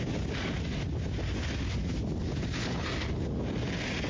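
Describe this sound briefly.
Wind buffeting the microphone of a phone carried by a skier moving downhill, a loud steady rumble.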